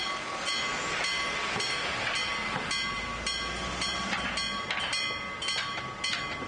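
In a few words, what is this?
crossing bell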